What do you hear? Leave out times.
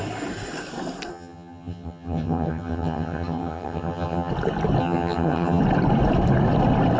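Scuba diver breathing through a regulator, heard underwater.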